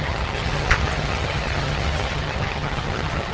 Solesmeser Str., Bad Berka, Germany - Rain in the Neighborhood - Binaural
Binaural recording with Soundman OKM and Zoom F4 Field Recorder. Best experienced with headphones.
Baseline rain drops far and near increasing in tempo from the 6th minute. Occasional vehicular engines. A dog barks in the soundscape.